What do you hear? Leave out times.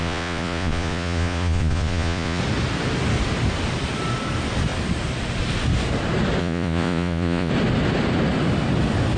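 Wind blowing across the microphone.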